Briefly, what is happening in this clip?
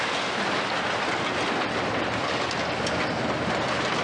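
Diesel engines of a Liebherr 974 and a Hitachi 870 high-reach demolition excavator running steadily under load, while their demolition jaws crush the concrete of a high-rise. Falling rubble makes a constant crackle, broken by a few sharp cracks.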